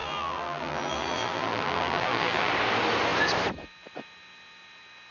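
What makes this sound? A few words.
building collapse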